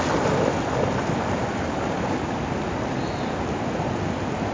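Steady rush of a strong, fast-flowing river, a little louder in the first second and then even.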